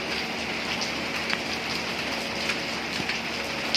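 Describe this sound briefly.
Heavy rain falling steadily, with scattered drops ticking sharply close by. A faint steady hum and a faint tone pulsing at an even pace run under the rain.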